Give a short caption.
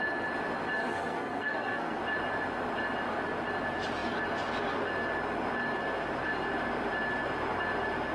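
VIA Rail passenger train hauled by F40PH diesel locomotives running slowly out of the station.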